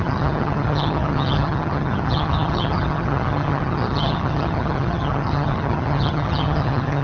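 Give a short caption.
Outdoor ambience: small birds chirping over and over in short high notes above a steady low background rumble.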